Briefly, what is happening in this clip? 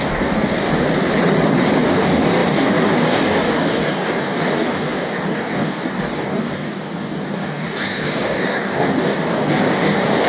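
Sea waves washing and splashing against shoreline boulders.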